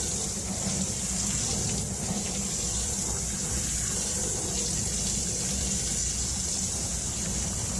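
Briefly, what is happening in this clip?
Handheld shower head running, a steady spray of water onto a soaked fur jacket.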